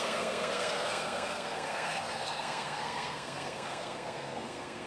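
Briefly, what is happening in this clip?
Heavily modified diesel pulling truck running flat out under full load as it drags a pulling sled.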